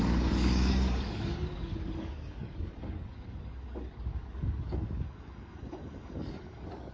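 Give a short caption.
Mack MR rear-loader garbage truck's diesel engine running with a loud, steady drone.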